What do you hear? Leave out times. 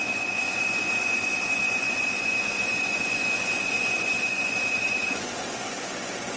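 Belt sander running with a steady high whine.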